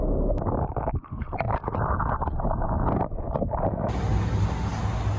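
Muffled underwater sound from a camera held under the water in a tank of live spiny lobsters: water sloshing, with short knocks and scrapes. About four seconds in, the sound opens up suddenly into a steady hiss over a low hum.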